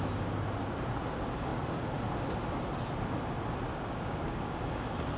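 Steady road and engine noise of a car driving, heard from inside the cabin, with a low, even hum underneath.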